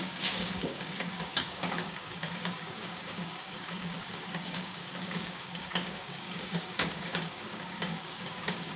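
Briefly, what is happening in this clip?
Car alternator converted to a brushless motor, driving a bicycle's rear wheel through a chain: a steady low hum with the hiss and rattle of the spinning chain and sprockets. Sharp clicks come now and then as the rear gears are changed.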